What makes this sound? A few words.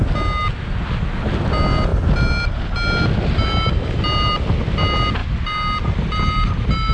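variometer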